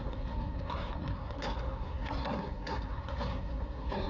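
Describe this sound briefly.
Traxxas X-Maxx RC truck's electric drivetrain whining as it pushes a manual reel mower through grass, the mower's reel blades spinning, loud and steady.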